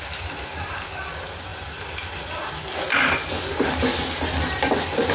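A wooden spatula stirring thick onion-tomato masala in a stainless steel pot: about three seconds in, repeated scrapes and light knocks against the pot start. A low steady hum lies underneath.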